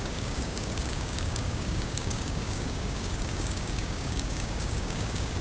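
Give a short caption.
Steady rain falling, with a fine patter of individual drops.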